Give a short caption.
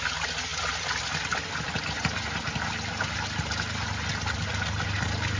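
Water pouring steadily from an outlet pipe and splashing onto stone, with fish and a plate being rinsed under the stream.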